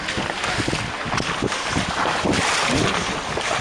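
Car driving along a muddy, potholed road with water puddles: a steady rumble from the ride with irregular knocks and splashes as it jolts through ruts, loudest about halfway through.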